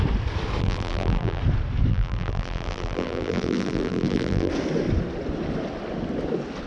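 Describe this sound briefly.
Wind buffeting the microphone in gusts over a steady wash of waves.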